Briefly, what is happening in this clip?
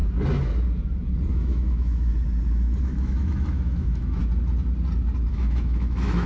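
Twin-turbocharged 5.0 V8 of a 2019 Ford Mustang GT running hard on a drag strip.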